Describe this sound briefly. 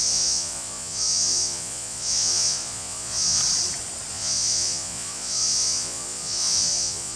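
Insect chorus.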